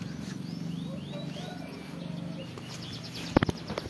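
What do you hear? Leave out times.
Small songbirds chirping in quick repeated notes and a short trill over a low steady hum.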